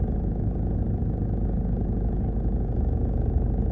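Car idling, a steady low rumble heard from inside the cabin.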